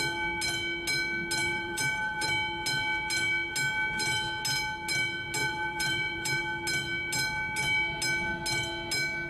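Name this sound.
crossing bell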